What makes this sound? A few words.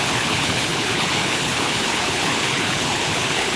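spillway water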